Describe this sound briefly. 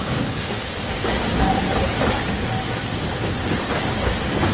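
Walt Disney World Railroad's narrow-gauge steam train running, heard from aboard a passenger car: a steady rumble of wheels on the rails with faint clicks now and then.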